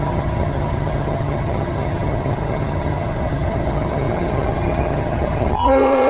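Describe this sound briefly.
Diesel-electric locomotive's 12-cylinder EMD 645 engine idling with a steady drone.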